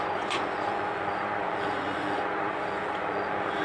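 Steady room hum made of several steady tones, with one sharp click about half a second in.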